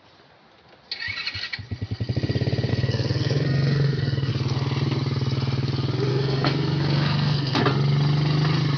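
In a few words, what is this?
tricycle engine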